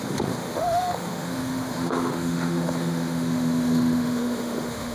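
A domestic tabby cat making a soft, short chirp about half a second in, then a low, steady hum lasting about three seconds, with a few faint clicks.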